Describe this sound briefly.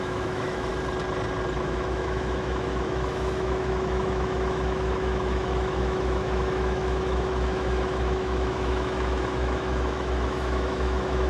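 Heavy diesel truck engine running steadily with a low throb and a steady whine.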